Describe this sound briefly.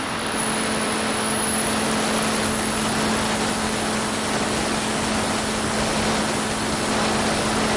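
Electric motor and propeller of a Mako foam flying wing running in flight, recorded onboard: a steady motor drone with a very high whine that rises and falls several times, over a loud rush of air noise.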